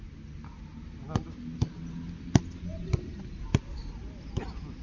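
A football being struck and handled in a goalkeeper drill: a series of sharp thuds, about seven in four seconds, from kicks and the ball meeting goalkeeper gloves.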